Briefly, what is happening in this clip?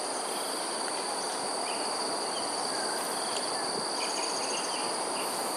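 Outdoor morning ambience: a steady, high-pitched insect drone at two even pitches, with short bird chirps scattered throughout over a steady background hiss.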